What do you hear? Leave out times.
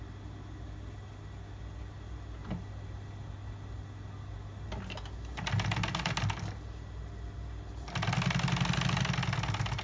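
Industrial lockstitch sewing machine stitching along a handbag panel's edge, running in two bursts of rapid, even stitching.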